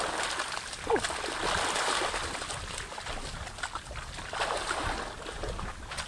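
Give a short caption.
Water splashing and sloshing on and off in shallow water, with scattered knocks and crackles.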